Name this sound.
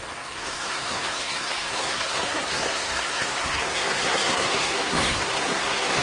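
waterfall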